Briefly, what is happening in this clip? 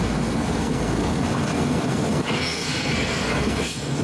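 Rotary milking platform turning, a steady rolling rumble with metallic squealing like a train's wheels, over the running milking machinery.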